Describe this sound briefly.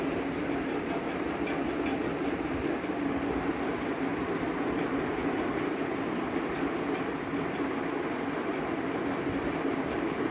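Steady rumble and rattle of a moving vehicle heard from inside.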